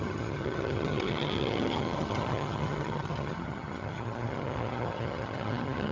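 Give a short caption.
Dapol model BR Class 22 diesel locomotive running along the track, its motor whirring and its wheels rolling on the rails, running smoothly.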